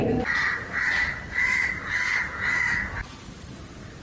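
A bird calling faintly, about five short calls in quick succession, about two a second, ending after about three seconds.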